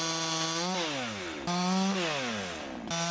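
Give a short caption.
Chainsaw running at high revs.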